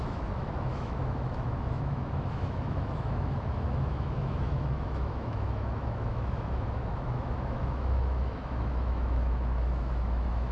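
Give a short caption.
City street traffic.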